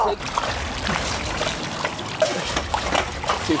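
Swimming-pool water splashing and sloshing as people wade and push a trampoline through it, with a burst of splashing at the start. A shout near the end.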